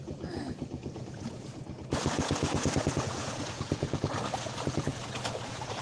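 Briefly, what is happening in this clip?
Fish thrashing in a seine net drawn tight in shallow water.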